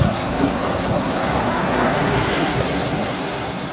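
Waves washing in, with wind rumbling on the microphone; the rushing swells about two seconds in and then eases off.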